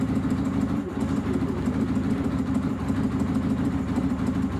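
Suzuki GS550's air-cooled inline-four engine idling steadily, freshly brought to an idle by closing the carburettors' idle-circuit air screws, with the carbs not yet properly synchronised.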